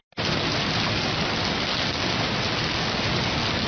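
Steady rain, an even hiss that starts a moment after a voice cuts off and holds at one level.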